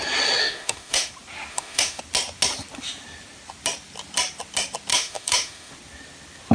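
Ford Model T ignition coil fired single shots on a coil tester: about ten sharp snaps at uneven intervals, one spark each.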